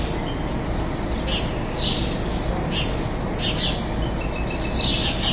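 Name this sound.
bird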